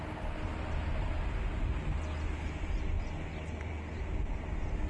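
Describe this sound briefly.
Rural outdoor ambience: wind rumbling on the microphone, a faint steady hum, and scattered short high chirps of distant birds.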